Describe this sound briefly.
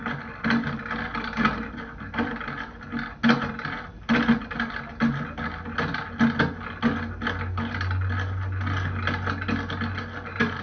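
Clamp of a desk-clamp monitor stand being screwed tight from under the desk: a long run of rapid mechanical clicking and grinding from the turning screw.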